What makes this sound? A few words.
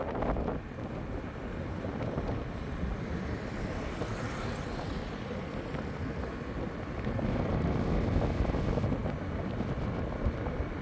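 traffic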